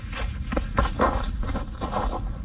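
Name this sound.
mountain bike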